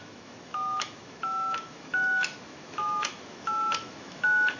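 Touch-tone keypad of a Northern Electric three-slot payphone dialing: a series of short two-note DTMF beeps, about one every three-quarters of a second, each ending in a click. The tone pairs step through the keys 4, 5, 6, 7, 8, 9 in order.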